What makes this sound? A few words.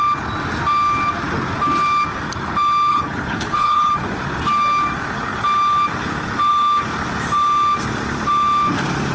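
reversing alarm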